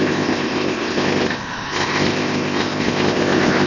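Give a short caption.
Electric rotary hammer chiselling a groove into a brick wall for wiring, running in bouts.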